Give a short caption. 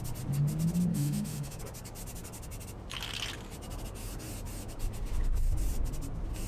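Aerosol can of high-heat spray paint hissing in short bursts.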